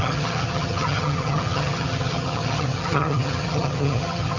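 A motor running steadily, a low even hum, over a constant rushing hiss.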